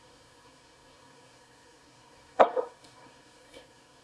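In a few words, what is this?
glass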